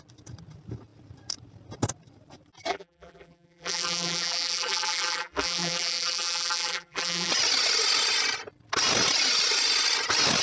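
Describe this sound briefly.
A few light clicks and taps of a steel tube being handled and measured.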